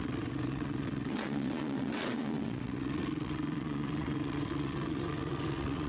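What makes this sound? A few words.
ATV engine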